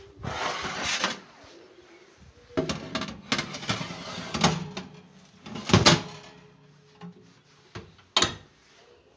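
Rosenlew electric oven being worked: a metal rack and tray scraping and clattering inside it, then the oven door knocking shut about five and a half seconds in, and a sharp click near the end.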